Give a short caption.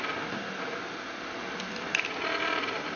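DIY EleksMaker laser engraver running an engraving job on an aluminum plate: its stepper motors drive the laser head with a steady mechanical whine that shifts in pitch from one move to the next, with a couple of short clicks.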